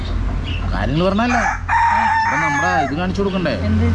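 A rooster crows once, a single harsh call of about a second, beginning about two seconds in, over people talking.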